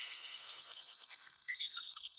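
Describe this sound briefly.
Songbirds chirping and singing in a busy, high chorus of short calls and trills.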